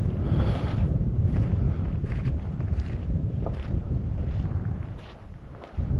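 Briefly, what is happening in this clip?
A car engine running as a steady low rumble.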